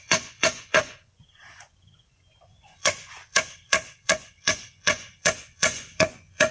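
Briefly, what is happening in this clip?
Hatchet chopping wood.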